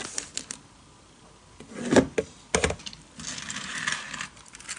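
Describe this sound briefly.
Hands handling small plastic parts: scattered clicks and rustles from feeder-wire connectors being plugged into a model-railway power pack and from an N-gauge car being picked up.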